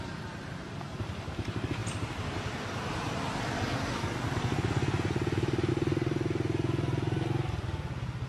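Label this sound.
engine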